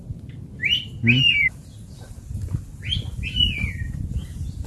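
A dog whining: four short, high-pitched whines, each rising and then falling in pitch, two close together about a second in and two more near the middle.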